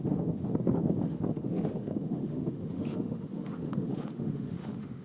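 Footsteps of a person walking at a steady pace over dirt and gravel, an irregular run of scuffs and small clicks.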